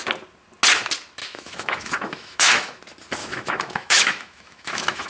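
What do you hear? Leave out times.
An Emerson Persian folding knife slicing through a hand-held sheet of paper, over and over.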